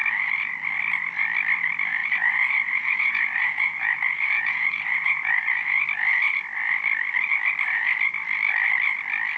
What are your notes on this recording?
Metabolic Studio Sonic Division Archives: Recording of Frogs taken at midnight on Owen's River Bank. Recorded on Zoom H4N